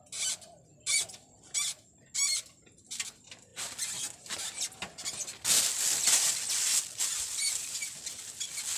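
Rustling and scratching close to the microphone: a run of short scratchy bursts, then a longer, louder rustle about five and a half seconds in.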